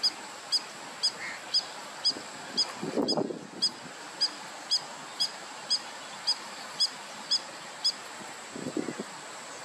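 A bird repeating a short, high note steadily, about twice a second, over wetland background. There are brief low rumbles about three seconds in and near the end.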